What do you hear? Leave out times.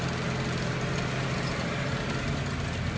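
Tractor engine running steadily while pulling a haying implement, heard from inside the cab.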